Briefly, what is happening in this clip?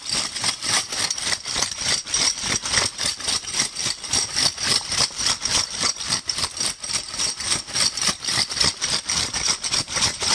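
A bag of metal crown bottle caps being shaken steadily.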